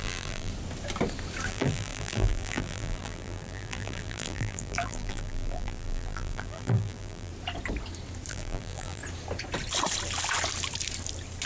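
Water lapping and sloshing against the hull of a small drifting boat, with several sharp knocks scattered through it.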